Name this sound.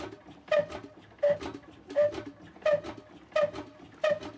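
diesel engine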